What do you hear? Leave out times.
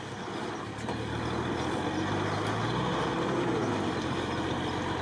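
Stock UAZ-469's engine revving up and down several times as it pulls the vehicle slowly through deep mud and water.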